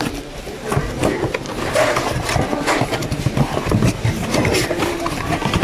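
Irregular clicks, knocks and rustles of a boxed plastic food container being unpacked and its lid handled.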